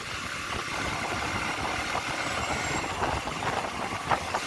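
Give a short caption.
Motorcycle on the move: a steady rumble of engine and road noise with wind rushing and buffeting over the microphone.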